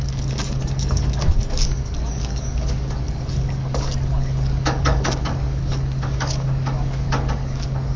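Dog's collar tags jingling in irregular short clicks as the dog is walked, over a steady low hum, with one sharp knock about one and a half seconds in.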